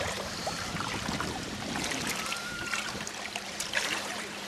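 Water lapping and trickling gently against an inflatable PVC boat's hull, with scattered light clicks and knocks.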